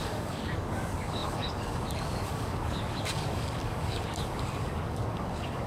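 Backyard ambience with faint, short, high animal calls scattered throughout, and two sharp clicks, one a little past three seconds in and one about a second later.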